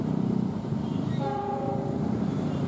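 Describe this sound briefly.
KAI diesel locomotive engine running with a steady low rumble as the train passes on the double track.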